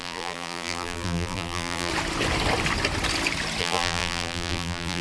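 Small Yamaha outboard motor pushing a canoe, a steady low drone that grows louder after the first second or so as the canoe comes close. Choppy lake water slaps against the shore over the top.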